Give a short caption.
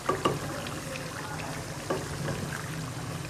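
Wooden spatula stirring a simmering round-gourd and chicken curry in a nonstick wok, the thick gravy making wet, liquid sounds.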